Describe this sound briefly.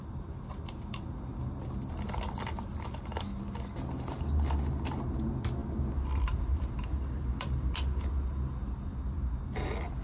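Small clicks and scrapes of plastic and metal lamp parts being handled and fitted together, as a nut is turned on a threaded fitting and a plastic shade is pushed onto a gooseneck arm. The clicks come irregularly over a low steady hum.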